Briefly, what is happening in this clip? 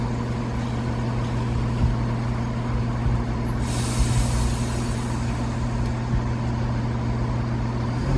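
Class 170 Turbostar diesel multiple unit idling at the platform.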